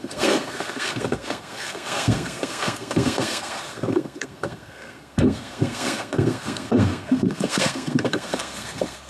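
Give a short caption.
Hands handling and fitting a white PVC drain tailpiece against a shower drain fitting.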